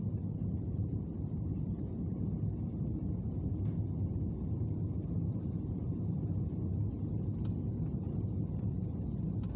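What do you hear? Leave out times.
Cabin noise of a Super Air Jet Airbus A320-family airliner on its landing approach: the steady low rumble of the jet engines and the airflow over the fuselage, heard from a window seat over the wing.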